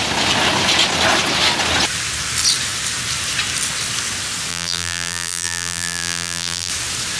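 A dense rustling, gritty noise cuts off sharply about two seconds in. It gives way to the low, steady engine rumble of an old truck loaded with sugar cane as it comes up a gravel road. A few short bird chirps sound over it.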